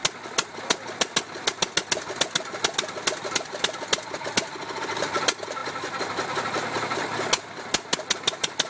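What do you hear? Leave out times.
1.5 hp Sattley hit-and-miss engine firing under its own power: sharp, loud exhaust pops coming irregularly, sometimes spaced out and sometimes in quick bunches. The engine only runs in short bursts and won't stay running, a fault the owner means to cure by replacing the ignition condenser.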